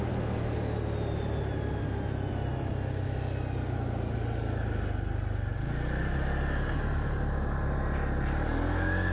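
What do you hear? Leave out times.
Tracker ATV engine running under way, its pitch climbing and dropping several times as it speeds up and slows, over steady noise.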